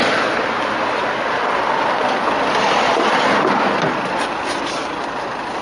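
Passing road traffic noise swells and fades. About three to four seconds in come a few sharp clicks and knocks as the Mazda MX-5's door is unlatched and opened.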